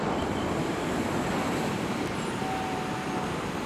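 Steady rush of wind and road noise from a Zero DSR electric motorcycle accelerating hard from a standstill toward 60 mph, with no engine note, only a faint thin motor whine briefly past the middle.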